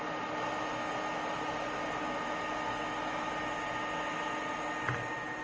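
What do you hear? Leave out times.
Hot air rework station blowing steadily.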